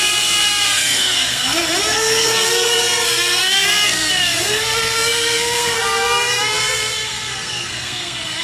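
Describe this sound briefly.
Two-stroke nitro glow engine of a 1/8-scale RC car, an XTM XT2 buggy converted to on-road, running hard. Its high-pitched whine rises and falls continually as the throttle opens and closes, dropping low several times and climbing straight back up.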